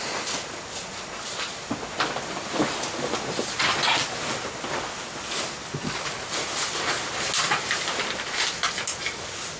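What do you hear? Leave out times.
Scattered light knocks and rustles of someone shifting on a bed and handling a notebook and pen.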